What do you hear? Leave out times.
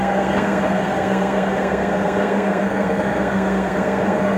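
Hyundai 220LC crawler excavator's diesel engine running steadily while it digs and swings.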